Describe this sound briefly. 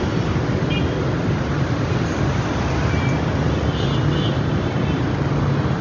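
Steady rumble of city street traffic, motorbikes and cars running close by, with a few short high horn toots in the background.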